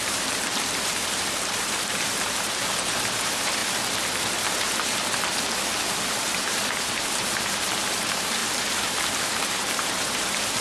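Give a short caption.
Steady rain falling, an even hiss with scattered faint crackles from a wood fire.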